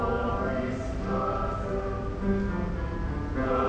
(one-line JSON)
{"title": "windows open, Franciscan Monastery, Maribor - choir", "date": "2014-06-27 20:45:00", "description": "evening ambience, rehearsal", "latitude": "46.56", "longitude": "15.65", "altitude": "275", "timezone": "Europe/Ljubljana"}